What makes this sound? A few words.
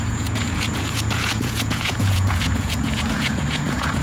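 footsteps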